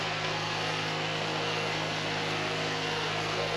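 An engine running steadily, with a constant low hum over an even wash of noise.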